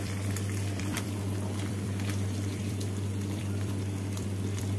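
Chickpea masala gravy simmering and sizzling in a frying pan, with small scattered pops as it is stirred with a silicone spatula, over a steady low hum.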